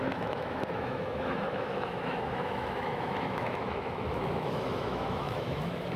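Racing jet skis' engines running at speed, a steady drone, with wind buffeting the microphone.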